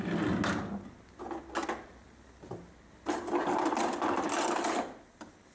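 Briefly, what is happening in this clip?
Kitchen drawer slid open on its runners with a click.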